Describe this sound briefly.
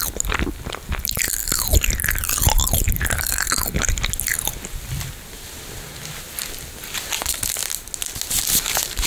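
Close-miked crunchy biting and chewing of crisp baked snacks.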